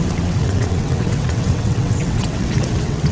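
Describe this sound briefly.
Steady outdoor background noise, a low rumble with an even hiss, broken by a few faint clicks; no animal calls stand out.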